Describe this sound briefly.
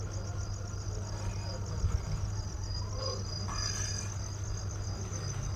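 Crickets chirping in a steady, finely pulsing high trill, over a low steady hum.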